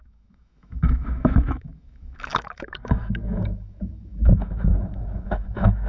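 Water sloshing and gurgling around an action camera as it dips under the surface, with a low rumbling wash and irregular splashes, the sharpest about two and a half seconds in.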